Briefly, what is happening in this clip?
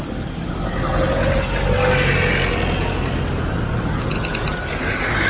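Old military jeeps driving slowly past one after another on cobblestones, their engines running at low speed with a steady low rumble.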